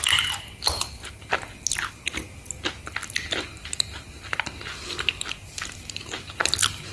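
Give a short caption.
Close-up biting and chewing of a hard, pale chalk-like chunk: irregular crisp crunches between quieter chewing.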